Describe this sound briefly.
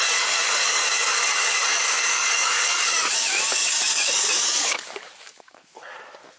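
Heimerdinger cordless drill turning an Iceberg 130 mm ice auger as it bores a fishing hole in the ice: a steady motor and gear whine over the scraping of the auger cutting ice.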